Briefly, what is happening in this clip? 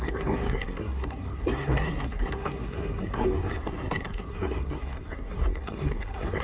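Gusty wind buffeting the camera and choppy water slapping against a small boat's hull: a steady low rumble that swells and dips with the gusts.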